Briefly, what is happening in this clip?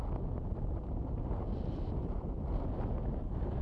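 Wind buffeting the action camera's microphone during a paraglider flight: a loud, steady low rumble that rises and falls a little.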